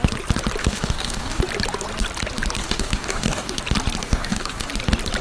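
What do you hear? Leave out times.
Continuous water sound, like pouring or running water, with many small splashes and crackles throughout.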